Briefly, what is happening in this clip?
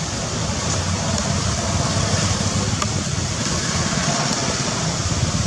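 Steady outdoor background noise: a continuous low rumble with a hiss over it, and a few faint clicks scattered through.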